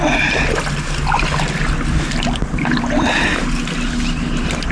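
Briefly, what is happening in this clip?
Water splashing and trickling in irregular swells.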